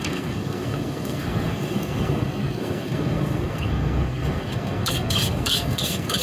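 Metal spatula scraping and clanking against a steel wok as fried rice is stirred: a quick run of strokes starting about five seconds in, over the steady rumble of street traffic.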